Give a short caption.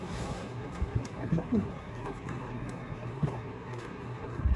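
Close-miked chewing and mouth sounds of people eating a rice-and-chicken bowl.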